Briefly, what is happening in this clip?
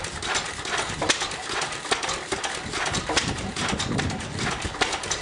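Vintage Lister single-cylinder stationary engines running, a fast, steady beat of exhaust and valve-gear knocks.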